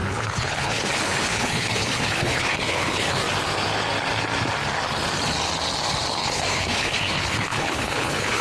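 Hot food sizzling steadily, with a few faint clicks.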